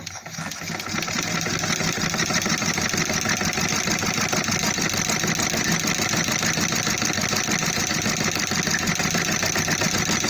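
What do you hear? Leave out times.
A cricket chirps steadily.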